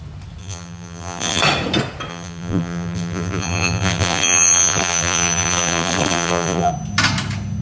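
Hand tools and hardware being handled: a sharp metallic clink about one and a half seconds in, then a clear plastic parts bag crinkling and rustling as a hand digs into it, with a few more small clinks and knocks.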